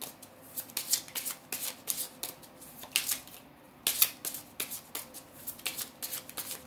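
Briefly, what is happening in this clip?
Tarot cards being shuffled by hand.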